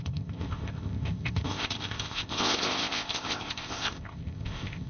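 Close-up chewing of a mouthful of soft-bun sandwich: wet, crackly mouth clicks, busiest in the middle.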